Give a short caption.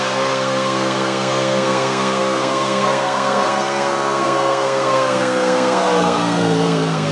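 Pickup's small-block V8, built for the 440 cubic inch pulling class, at full throttle dragging a pulling sled and held at high revs.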